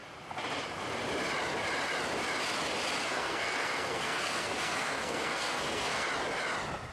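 Limited express electric train passing close by at speed: a loud rush of wheel-on-rail noise that swells about half a second in, holds steady for about six seconds, and falls away suddenly as the last car clears.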